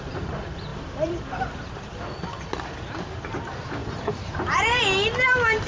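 A single sharp knock about three seconds in, then from about five seconds cricket players shouting loudly in high, wavering voices.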